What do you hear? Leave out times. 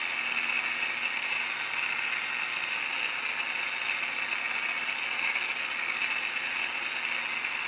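Holmer Terra Variant 600 self-propelled slurry applicator heard from inside its cab: the engine and drivetrain running at a steady speed, an even drone with a constant low hum under it.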